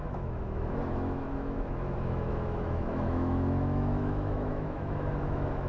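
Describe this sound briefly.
Aprilia RS 457's parallel-twin engine running under way, its pitch climbing as it accelerates and falling back again several times, over a steady rush of wind and road noise.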